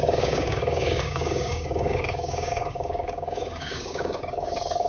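Car engine running at idle, heard inside the cabin, as the car creeps backward in reverse gear with no accelerator: a low steady drone with a steady higher tone above it.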